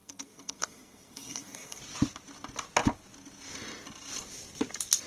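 Handling noise: scattered light clicks and knocks of a multimeter, its test leads and a Speakon speaker cable being moved and set down on a table, with two sharper knocks around the middle.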